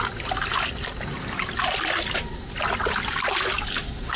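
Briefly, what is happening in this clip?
Jute leaves being washed by hand in a large aluminium basin of water.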